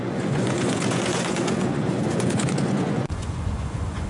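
Birds chirping, with a pigeon cooing. It cuts off suddenly about three seconds in, and a low, steady room hum follows.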